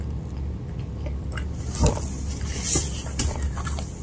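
A person chewing food with the mouth closed, close to the microphone, with a few short wet mouth clicks around one and a half and two and a half seconds in.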